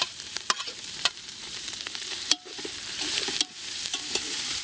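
Sliced onions, garlic and ginger sizzling as they fry in oil in an aluminium pot. A metal spatula stirs and scrapes against the pot with sharp clicks and clatter.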